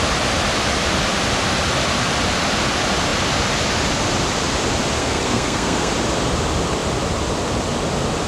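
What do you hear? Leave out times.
Steady rushing of a broad curtain of water falling over a stone weir into a pool.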